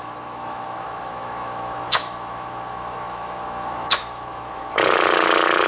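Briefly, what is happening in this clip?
Title-sequence soundtrack.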